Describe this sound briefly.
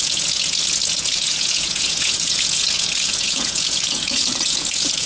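Kitchen faucet running, its stream splashing into a sink and over steel lantern parts being rinsed by hand.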